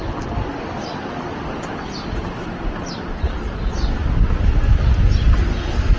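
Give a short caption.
Small birds chirping.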